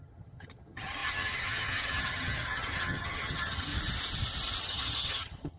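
Circular saw cutting through a sheet of roof decking. It starts up a little over half a second in, runs loud and steady through the cut for about four and a half seconds, then stops suddenly.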